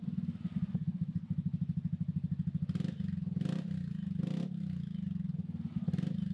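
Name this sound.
motorcycle exhaust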